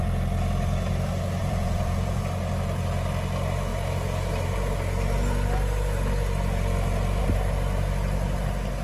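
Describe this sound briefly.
Heavy diesel engine of earthmoving machinery, a bulldozer or dump truck, running steadily at a low, even pitch.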